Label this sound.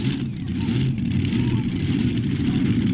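tractor engine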